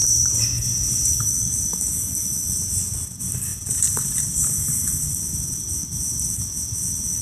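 Insects trilling: a faint, steady, high-pitched buzz, with a weak low hum underneath.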